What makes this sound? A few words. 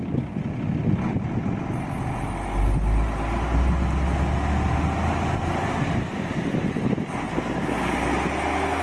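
truck engine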